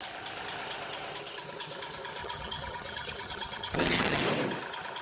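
Steady engine-like rumble around a burning car attended by firefighters. About three and a half seconds in, a sudden loud blast dies away over about a second.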